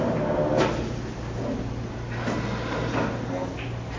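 Conference-room background: a steady low hum with faint indistinct voices, broken by a sharp click or knock about a second in and another around two and a half seconds in.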